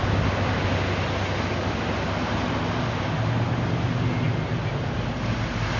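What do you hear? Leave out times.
Ocean surf and wind on the microphone.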